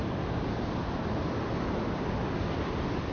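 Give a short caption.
Heavy surf breaking on a beach in rough seas: a steady, loud wash of waves, with wind noise on the microphone.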